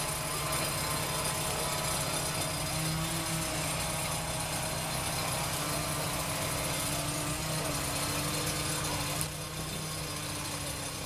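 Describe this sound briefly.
A small gasoline engine running steadily.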